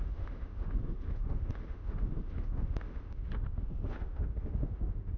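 Wind buffeting the microphone of a mountain biker's action camera as the bike descends a dirt and gravel trail, a steady low rumble with the tyres rolling over loose stones and short rattling clicks from the bike.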